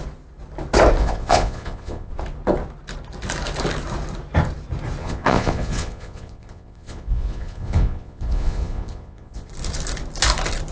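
Cardboard hobby box of trading cards handled and its foil packs crinkled and torn open: irregular crinkling and ripping, with sharp rips about a second and a half and five and a half seconds in and a denser run of tearing near the end.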